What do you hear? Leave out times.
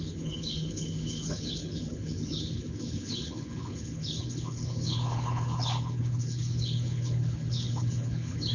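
Small birds chirping here and there over a steady low machine hum.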